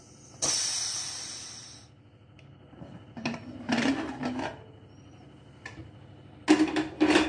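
Pressure cooker being opened: a sudden hiss of leftover steam escaping about half a second in, dying away after a second and a half, then scrapes and metallic clanks as the lid is worked loose and lifted off.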